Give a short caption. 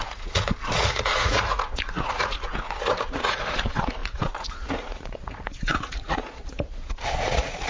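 Close-miked crunching and chewing of shaved ice dusted with matcha powder, eaten by the spoonful from a metal spoon: a dense run of sharp, crackly bites throughout.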